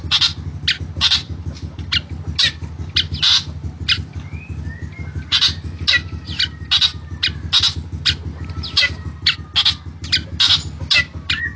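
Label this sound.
drongo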